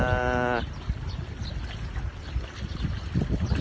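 A man's voice holding one drawn-out, steady note for under a second, which trails off an exclamation. It is followed by a low rumbling noise for the rest of the time.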